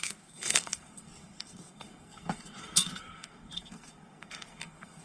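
Small metal screws and an optic mounting plate being tipped out of a plastic parts bag and set down on a work mat: a few light clicks and clinks, the sharpest about three seconds in.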